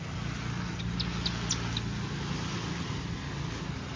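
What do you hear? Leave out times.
Outdoor ambience: a few quick, high bird chirps and two brief rising-and-falling calls, over a steady low hum.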